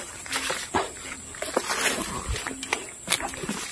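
Scattered sharp crackles and rustles, with short low calls from an animal repeating every second or so.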